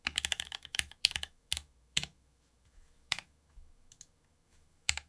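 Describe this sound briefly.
Mechanical keyboard with spray-lubed Gateron Red linear switches in an acrylic GamaKay K66 case, typed on over a deskmat.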